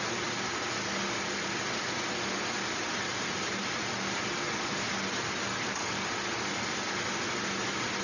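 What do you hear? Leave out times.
Large commercial dishwashing machine running: a steady rush of spraying water over a low motor hum.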